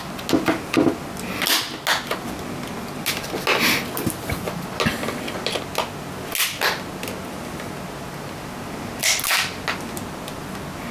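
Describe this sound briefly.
Plastic casing of a laptop battery pack being pried apart with a thin tool: a run of sharp, irregular clicks and snaps as the case's seams give way.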